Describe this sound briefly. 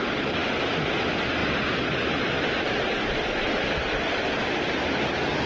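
Steady rush of a waterfall pouring over a wide rock ledge into a river pool, with the river flowing past below it.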